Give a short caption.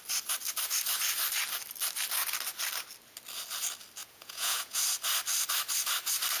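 A metal blade sawing and scraping a cuttlefish bone, a dry rasping in quick repeated strokes as the soft bone crumbles away, shaping it for a casting mould.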